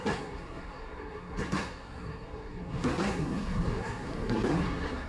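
Train running along the track, heard on board: a steady rumble with a sharp clack about every second and a half.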